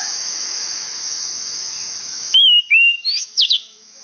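Orange-headed thrush whistling: a few loud, short whistled notes with quick rising and falling glides about two and a half seconds in. Before them is a steady high hiss, and a rooster's crow trails off at the very start.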